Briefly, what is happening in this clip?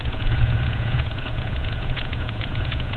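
Adventure motorcycle riding slowly down a rough, rocky dirt track.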